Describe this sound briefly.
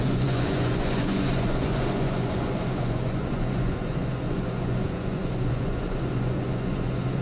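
Steady road noise from a vehicle cruising at motorway speed: tyre and wind rush over a constant low engine drone, as heard from the cabin.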